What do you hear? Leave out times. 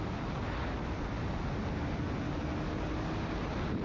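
Heavy wind buffeting on the microphone of a motorcycle riding at road speed, with the bike's engine faintly beneath it, its note rising slowly several times as it pulls.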